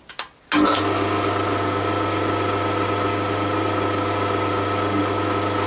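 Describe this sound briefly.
A couple of light clicks.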